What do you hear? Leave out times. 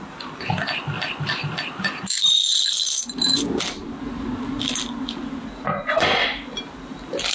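Kitchen utensil sounds: a small utensil clinking and scraping against a ceramic bowl as matcha powder is stirred into cream, with a few sharp clinks.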